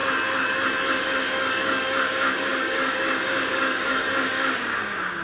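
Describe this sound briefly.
An electric Sujata mixer-grinder runs at full speed, blending fruit juice with a steady high whine.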